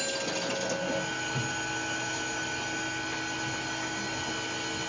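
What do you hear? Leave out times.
Iyotetsu Moha 50 tram standing still with a low steady hum.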